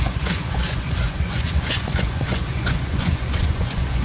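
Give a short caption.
Metal spoon scraping and tapping inside a halved green papaya, scooping out the seeds and pith in a quick series of short scrapes and clicks, over a steady low rumble.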